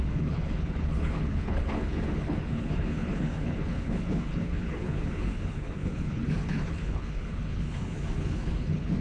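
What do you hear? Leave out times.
Passenger train running along the rails, heard from the back of the last carriage.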